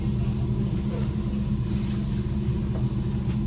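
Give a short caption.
A steady low hum made of several fixed low tones, with a few faint clicks over it.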